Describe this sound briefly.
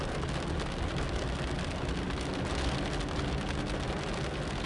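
Steady rain falling on a car's windscreen and roof, heard from inside the cabin, with the car's engine and wet-road tyre noise running underneath, the engine's pitch rising and falling faintly.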